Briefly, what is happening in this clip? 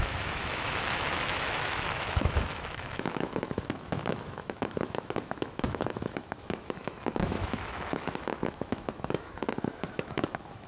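Aerial fireworks display.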